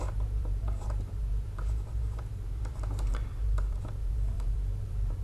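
Stylus tapping and scratching on a tablet's writing surface while hand-writing, a scatter of short light clicks and scrapes, over a steady low hum.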